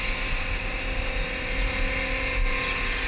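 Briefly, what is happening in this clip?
Align T-Rex 250 electric RC helicopter hovering, its motor and rotor making a steady whine that wavers slightly in pitch.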